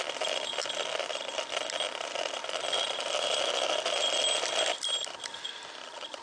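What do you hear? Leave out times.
A moving bicycle's rapid mechanical ticking and rattling.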